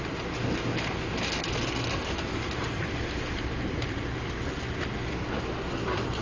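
Amtrak passenger train running at speed, heard from inside the passenger car: a steady rumble of wheels on rail, with a few short sharp clicks.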